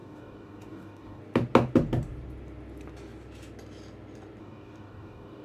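A quick cluster of about four sharp plastic clicks and knocks about one and a half seconds in, as a trading card in a hard plastic case is handled and set down on its stand, with one faint click near the end.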